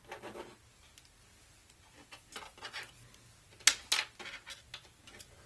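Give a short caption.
Small clicks, taps and brief rubbing of diamond painting tools being picked up and set down on a desk and light pad.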